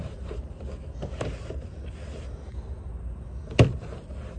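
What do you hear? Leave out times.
A rag rubbing and scrubbing driveway sealer spatter off vinyl siding.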